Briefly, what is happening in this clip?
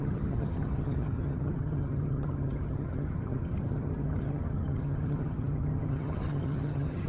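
Steady low rumble of wind on the microphone over open water.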